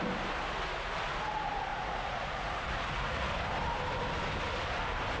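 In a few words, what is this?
water slide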